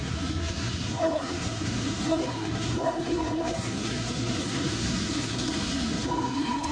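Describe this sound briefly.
EMD GR12 diesel locomotive sounding its horn in three pairs of blasts as it approaches.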